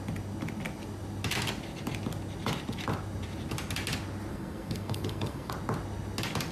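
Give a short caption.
Cotton swab dabbing acrylic paint onto paper.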